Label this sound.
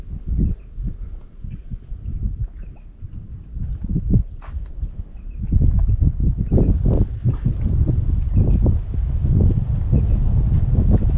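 wind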